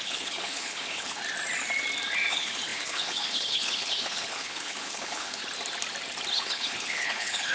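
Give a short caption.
Water trickling steadily, like a small stream.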